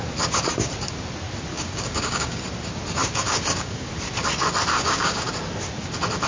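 Graphite pencil drawing on sketching paper: faint scratchy strokes in several short runs as lines are sketched in.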